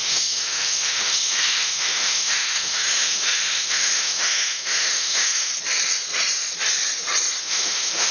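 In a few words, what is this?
steam locomotive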